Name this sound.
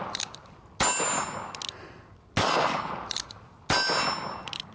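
revolver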